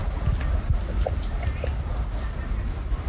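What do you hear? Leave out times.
Insects chirping steadily in a fast, even, high-pitched pulse.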